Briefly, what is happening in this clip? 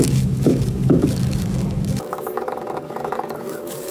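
Kitchen knife cutting a sheet of soft potato dough into long strips on a floured surface: light taps and scrapes of the blade, with a plastic glove rustling.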